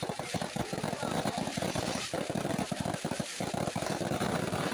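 Fireworks display going off: a loud, dense, rapid crackle of many small bangs with no break, from ground fountains and aerial shells throwing sparks.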